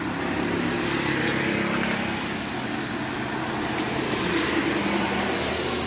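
An engine running steadily, its hum holding at one level, with a low drone underneath that cuts off abruptly at the very end.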